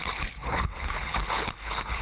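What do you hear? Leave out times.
Water rushing and splashing along a Boyer Mk4 A Class catamaran's hull as it sails upwind at speed, with wind buffeting the microphone. Frequent sharp hits of spray and chop break through the steady rush.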